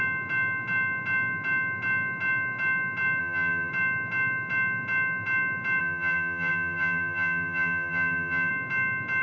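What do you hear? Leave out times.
Railroad crossing warning bells.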